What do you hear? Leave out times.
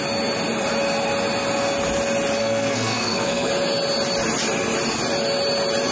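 Vacmaster bagless upright vacuum cleaner running on a thick rug. Its motor tone shifts as it is pushed back and forth, with scattered crunchy clicks of debris being sucked up.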